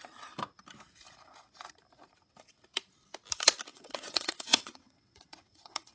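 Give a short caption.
A cardboard box and its plastic insert handled and opened by hand: papery rustling, scraping and small clicks and taps in irregular bursts, louder a few times.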